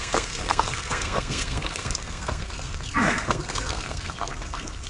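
Water sloshing and splashing in and around a swamped Oru Beach LT folding kayak as it is handled in the water to empty it, with short irregular splashes.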